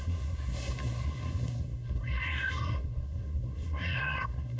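A cat meowing twice: a drawn-out meow that drops in pitch at its end, then a shorter one about a second later, over a steady low hum.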